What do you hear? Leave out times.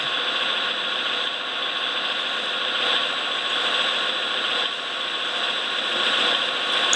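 Steady mechanical whirring of radio-controlled model construction machines and a model timber truck working, with a thin high whine above it.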